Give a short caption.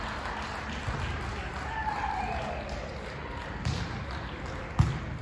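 Volleyball being struck by hands and forearms during a beach volleyball practice rally.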